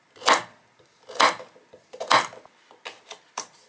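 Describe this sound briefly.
Kitchen knife chopping radish greens and ponytail radishes on a wooden cutting board.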